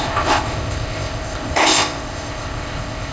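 Two sharp knocks, about two seconds apart, of a kitchen knife cutting through button mushrooms onto a cutting board.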